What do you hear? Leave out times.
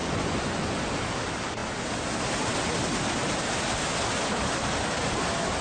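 Strong wind blowing over a rough sea, a loud, even rush of wind and surf.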